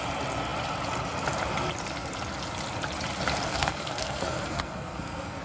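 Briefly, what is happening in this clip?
Batter-coated vegetable strips for tempura go into hot oil and sizzle, a dense crackle of many small pops.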